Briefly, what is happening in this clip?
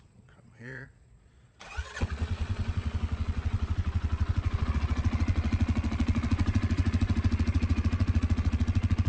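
Single-cylinder ATV engines idling.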